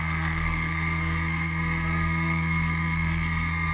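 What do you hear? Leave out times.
Microlight trike engine and propeller running steadily in cruise, a constant drone.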